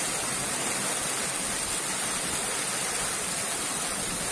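Heavy wind-driven rain pouring onto a road, a steady, loud hiss with no break.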